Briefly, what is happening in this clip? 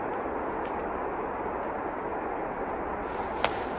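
A steady, low rushing roar, like a locomotive racing along.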